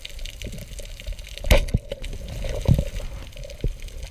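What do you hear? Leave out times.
Underwater sound of a diver swimming.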